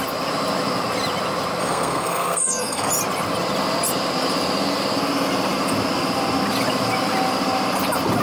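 Tram running, heard from inside the car: a steady rolling rumble of wheels on rail, with a brief high-pitched wavering squeal of steel wheels on the track a little under two and a half seconds in and a shorter squeak about a second and a half later.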